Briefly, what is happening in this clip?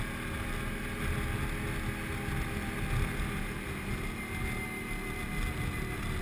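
Motorcycle engine running on the road with wind rush on the microphone, its pitch rising and falling as the bike speeds up and eases off.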